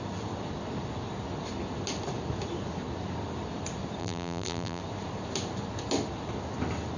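A few scattered, light plastic clicks of a pen-spinning mod pen knocking against the fingers during spin tricks, over faint room hiss. The sharpest is a quick double click about six seconds in.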